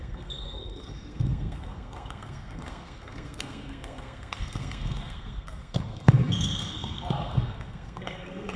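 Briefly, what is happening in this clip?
Table tennis balls clicking off bats and tables in rallies, with irregular sharp taps throughout. A few dull thumps stand out.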